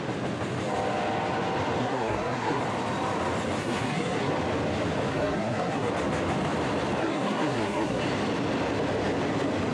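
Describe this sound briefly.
A freight train's double-stacked container cars roll past with a steady rumble and clatter of wheels on rail.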